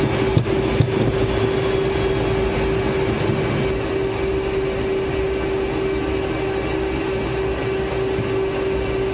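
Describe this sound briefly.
Inside the cockpit of an F/A-18 Hornet: steady jet engine and cockpit air noise with a constant hum.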